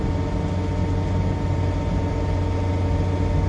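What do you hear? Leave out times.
The diesel engine of a John Deere 317G compact track loader runs steadily, driving a Fecon Stumpex hydraulic stump grinder that turns and bores down into a tree stump.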